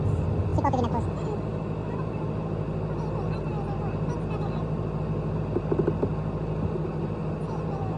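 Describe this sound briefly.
Steady low drone of car and motorcycle engines in slow city street traffic, heard from inside the car, with a few brief sounds over it.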